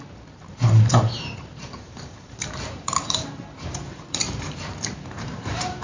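A person eating instant fried noodles up close: faint slurping and chewing with scattered small clicks.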